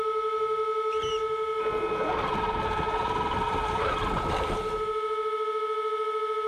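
Traxxas X-Maxx RC truck's electric drivetrain heard from its on-board camera: a steady high whine throughout. From about one and a half to four and a half seconds in, a wavering motor whine and a low rumble rise as the truck drives forward pushing snow, then drop away, leaving only the steady whine once the truck stops against the snowbank.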